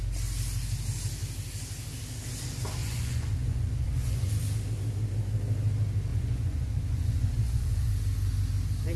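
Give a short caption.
Toyota 86's 2.0-litre flat-four boxer engine running at low speed as the car drives slowly out.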